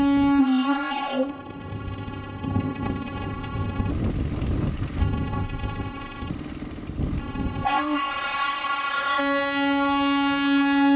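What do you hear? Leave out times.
Vande Bharat Express trainset sounding its horn in long single-pitched blasts.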